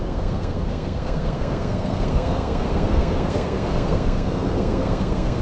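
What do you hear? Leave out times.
Wind rumbling on the microphone over rough surf, with boat motors running in the inlet.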